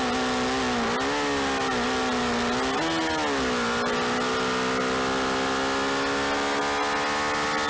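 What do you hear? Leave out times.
Motorcycle engine running hard at speed, heard from the rider's seat under a heavy rush of wind and road noise.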